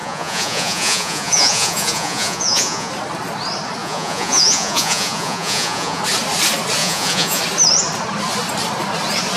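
A small bird chirping: about five short, high chirps that dip and rise in pitch, at uneven intervals over a steady outdoor hiss, with scattered faint ticks.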